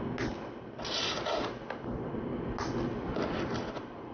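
Small plastic LEGO tread links clicking as they are snapped together by hand: a few sharp clicks, with a brief rustle of handled plastic pieces between them.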